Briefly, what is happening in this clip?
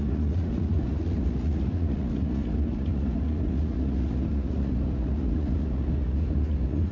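Tram running along street track, heard from on board: a steady low rumble of wheels and running gear on the rails.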